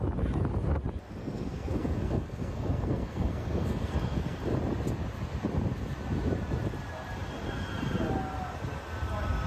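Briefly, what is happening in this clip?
Manchester Metrolink tram approaching along the platform: a loud, steady rail rumble with faint high squealing tones from the wheels as it slows.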